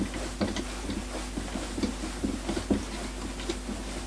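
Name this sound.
ticking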